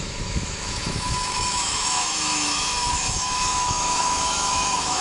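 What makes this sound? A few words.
power tool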